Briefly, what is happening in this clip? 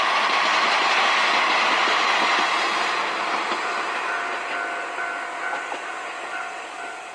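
Old diesel railcar passing.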